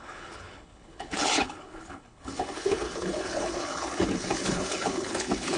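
Motorhome kitchen faucet opened to bleed air from the freshly pressurised fresh-water line: a short loud burst about one and a half seconds in, then water running steadily into the stainless steel sink from about two and a half seconds in.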